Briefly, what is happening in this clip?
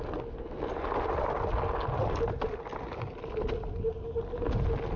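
A small board rolling down a dirt trail: a low rumble with scattered clicks and knocks from the wheels on packed earth and debris, wind on the microphone, and a steady hum that wavers slightly in pitch.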